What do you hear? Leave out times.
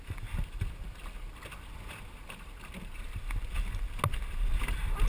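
Water sloshing along the hull of a small sailboat under way.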